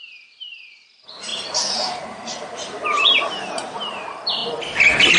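Birds singing: two short falling whistles open it, then a busy chorus of several birds chirping and calling over a steady background hiss, growing louder about four and a half seconds in.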